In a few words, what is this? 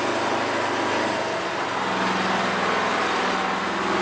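lawn mower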